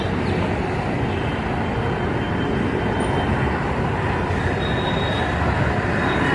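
Diesel bus engine running with a steady low rumble, with bus-station background noise around it.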